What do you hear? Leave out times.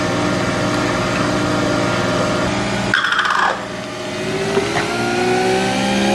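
Nespresso Vertuo coffee machine brewing.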